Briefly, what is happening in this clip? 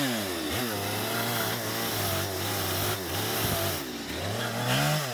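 Gas chainsaw cutting into western red cedar, its engine revving up and dropping back again and again as the chain bites into the wood.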